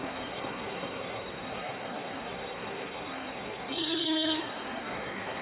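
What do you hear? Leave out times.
Steady rushing of the flooded Kosi River pouring through the barrage.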